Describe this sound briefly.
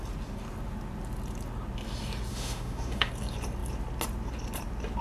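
Close-miked chewing of charcoal-grilled chicken skewer meat: irregular soft clicks and smacks of the mouth, with now and then a crunch, over a faint steady hum.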